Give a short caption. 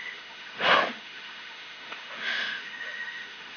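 Shallow stream water trickling.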